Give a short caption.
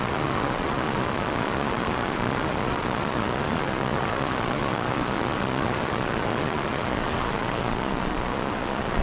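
Steady rushing of a fast mountain river's white-water rapids pouring over boulders.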